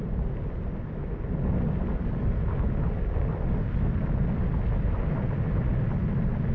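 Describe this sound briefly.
Wind buffeting the microphone over the steady low rumble of a moving vehicle.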